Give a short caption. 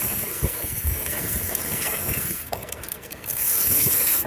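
Mountain bike descending a dirt singletrack: wind rushing over the camera microphone, with tyre noise and frequent knocks and rattles as the bike runs over bumps.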